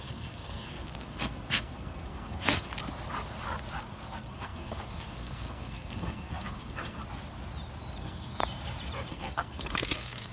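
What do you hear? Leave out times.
Goldendoodles rolling and wriggling on their backs in grass.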